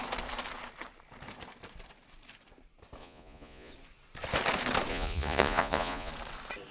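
Mountain bike tyres crunching and crackling over loose, dry dirt and gravel as riders come down the trail: one pass fading out about half a second in, and a second, louder pass about four seconds in that lasts some two seconds.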